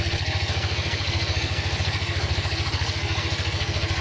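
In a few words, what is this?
band sawmill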